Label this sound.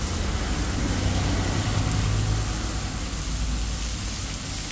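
fish frying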